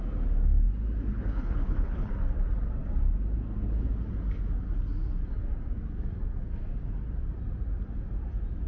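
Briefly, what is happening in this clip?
Steady rumble of city road traffic, with no distinct event standing out.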